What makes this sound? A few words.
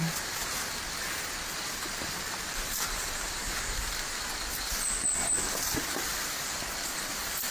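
elephant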